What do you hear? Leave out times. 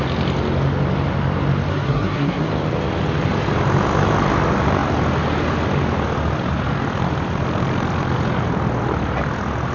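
Piston-engined light aircraft taxiing, engine and propeller running low and steady near idle.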